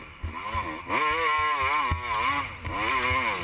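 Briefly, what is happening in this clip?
Motocross dirt bike engine revving up and down through the gears, the pitch climbing and falling over and over, with the throttle shut off briefly several times.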